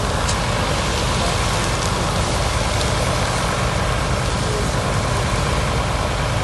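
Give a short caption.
Heavy fire-engine motors idling steadily, with a few faint sharp clicks scattered through.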